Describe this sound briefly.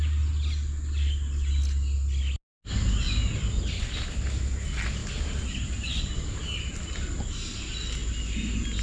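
Outdoor rural ambience: birds chirping and a steady high insect drone over a constant low rumble.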